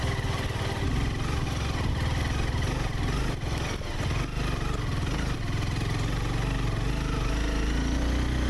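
Honda CBR250R motorcycle engine running under way on a rough dirt track, with road and wind noise and a cluster of knocks from bumps about three to four seconds in. The engine pitch rises near the end.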